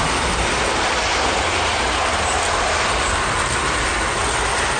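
Boeing 737-900ER airliner's CFM56-7B jet engines heard during the landing flare over the runway: a steady rumble and rush.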